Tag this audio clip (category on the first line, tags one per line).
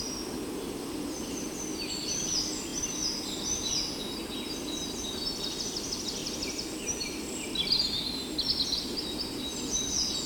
Soundscapes > Nature
sound-installation
field-recording